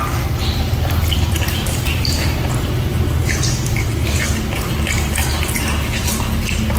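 Young macaque chewing corn kernels bitten off the cob: faint, scattered small clicks and crunches.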